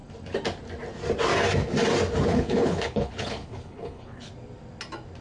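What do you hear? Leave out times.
Paper trimmer slicing a sliver off a craft piece.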